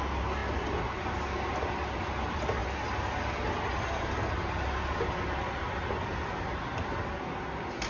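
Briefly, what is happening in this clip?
Escalator running.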